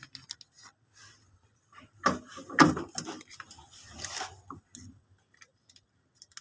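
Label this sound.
plastic bag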